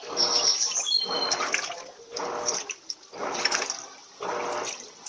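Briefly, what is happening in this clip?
LT13B 13 kg Turbo top-loading washing machine agitating its load in the rinse cycle at the medium water level.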